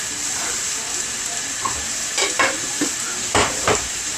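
Onion and tomato masala frying gently in an aluminium pan, a steady soft sizzle, with a metal spoon clinking against the pan about six times in the second half.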